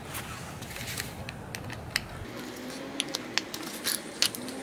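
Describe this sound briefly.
Light metallic clicks and taps, unevenly spaced: a 10 mm socket being fitted to the fuel-bowl bolt of a Honda lawnmower carburetor and turning it out. Under them is the small clatter of the metal carburetor body being handled.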